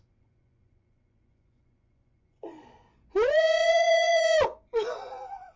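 A man's long, very loud, high-pitched scream of shock, held on one steady pitch for over a second, followed by a shorter wavering cry.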